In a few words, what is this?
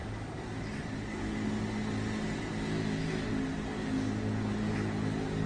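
engine hum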